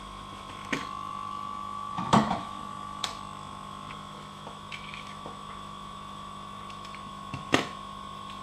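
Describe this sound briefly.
Hot-air gun of a Yihua 968DB+ rework station running, its blower giving a steady hum with a thin whine. A few short clicks and knocks come from handling the plastic connector.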